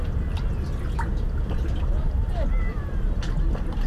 Rijeka, Croatia, Kantrida - Binaural Sea Under Rocks
EM172 -> PCM-D50
17 September 2012, 18:36